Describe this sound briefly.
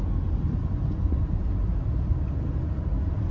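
Steady low rumble of road and engine noise inside a moving car's cabin, with brief faint voices at times.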